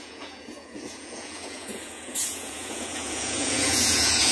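Oncoming diesel locomotive passing close on the adjacent track, its engine drone and rush of air growing louder from about halfway through, heard from the side of a moving train.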